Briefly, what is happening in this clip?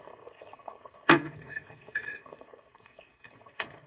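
Pot of sweet potatoes (kamote) boiling, with soft bubbling throughout.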